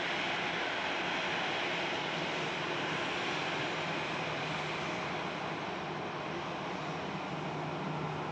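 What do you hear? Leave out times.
Jet airliner engines running loud and steady, a dense rushing noise with a faint low hum underneath.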